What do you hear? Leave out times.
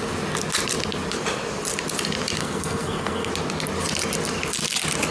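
Clear plastic lid being pried off a small plastic container: scattered clicks and crackles of the flexing plastic.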